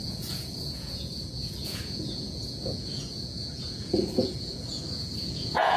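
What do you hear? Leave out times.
Insects chirring steadily at a high pitch throughout, with a few knocks of kitchenware on a wooden table and one sharp clink.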